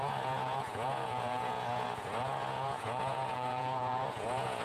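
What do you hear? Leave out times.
Engine-driven homemade circular sawmill running under load as it cuts a log. The engine runs steadily while a higher saw whine keeps wavering up and down in pitch as the blade bites into the wood.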